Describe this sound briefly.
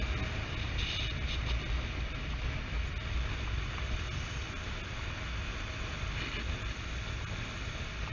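Steady wind rush on the microphone mixed with the running engine and road noise of a Honda CB motorcycle riding at cruising speed.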